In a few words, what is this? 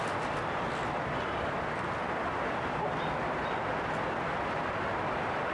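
bicycle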